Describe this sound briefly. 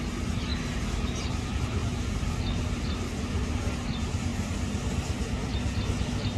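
Steady low rumble of road traffic with a constant hum, and a few brief high chirps of small birds scattered through it.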